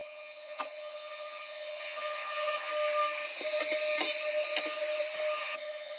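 Corded Dong Cheng electric palm sander running with a steady hum, its sandpaper pad scrubbing over pine boards. A few short knocks come through as the pad bumps the wood.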